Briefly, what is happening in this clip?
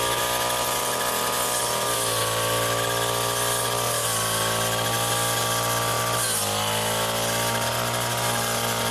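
Wild Badger 26cc two-stroke multi-tool with a brush-cutter blade running at full throttle while cutting grass.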